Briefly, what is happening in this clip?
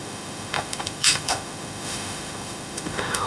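Hard plastic parts of a Power Rangers Dino Fury Zord toy clicking and snapping as they are handled and fitted together.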